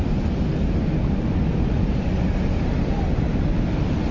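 Steady roar of a fast, rock-strewn mountain river rushing in whitewater close by.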